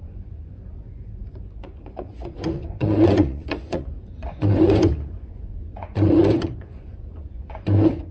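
Domestic electric sewing machine stitching felt in short runs of about half a second, starting and stopping five times from about two and a half seconds in.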